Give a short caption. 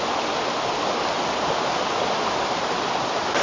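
Mountain stream running, a steady rush of water.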